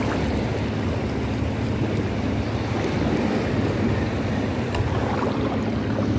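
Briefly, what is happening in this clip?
Shallow sea water lapping and splashing, with wind on the microphone and a steady low hum underneath.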